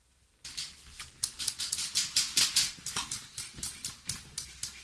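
A quick, irregular run of sharp clicks and knocks, about six or seven a second, starting abruptly after a brief quiet moment.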